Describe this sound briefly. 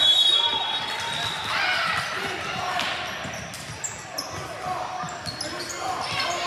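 Youth basketball game in a large gym: a ball dribbling on a hardwood court amid players' and spectators' shouts, echoing in the hall.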